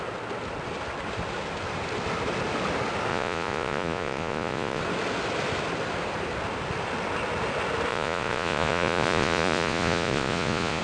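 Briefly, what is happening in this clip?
Steady rush of water with wind noise on the microphone.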